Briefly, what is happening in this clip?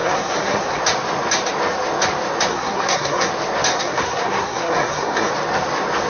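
Treadmill running under a runner: a steady drone from the belt and motor.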